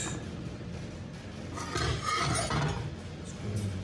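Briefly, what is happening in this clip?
Machined metal handbrake parts, a lever, aluminium spacers and a brass bushing, clinking and knocking against each other and the tabletop as they are handled. The taps are scattered.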